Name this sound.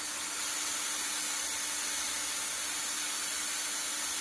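electric drill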